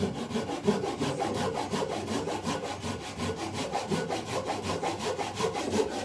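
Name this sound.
hand saw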